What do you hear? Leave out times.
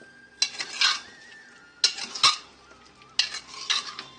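Steel ladle scraping and knocking against a steel pot as raw chicken pieces are stirred into hot masala fried in oil, which sizzles with each stroke.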